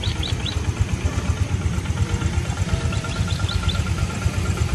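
An engine idling with a steady, uneven low throb. Two short runs of about four faint high chirps come over it, one near the start and one about three and a half seconds in.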